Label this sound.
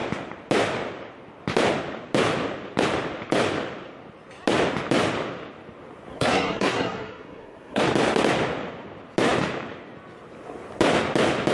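fireworks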